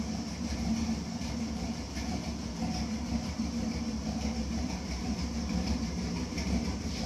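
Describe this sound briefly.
1973 Chevrolet pickup truck engine idling steadily, heard through its tailpipe.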